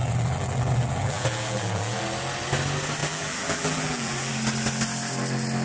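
Wheelstander drag car launching from the starting line, its engine revving up and down with a string of sharp pops as it accelerates away down the drag strip.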